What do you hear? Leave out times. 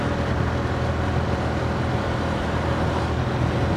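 Small motor scooter engine running steadily while riding at cruising speed, mixed with wind and tyre noise.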